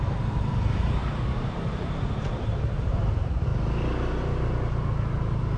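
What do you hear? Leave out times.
Street traffic: cars and motorcycles running, with a steady low engine rumble throughout.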